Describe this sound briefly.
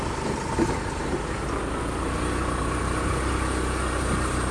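A vehicle driving slowly along a gravel dirt road.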